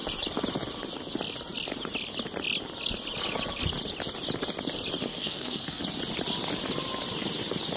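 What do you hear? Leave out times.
Hundreds of young chicks peeping at once: a dense, continuous chorus of high-pitched cheeps, with scattered scuffs and taps in the wood-shaving litter.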